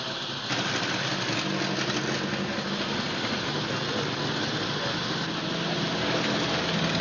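Car engine idling steadily, a constant low hum.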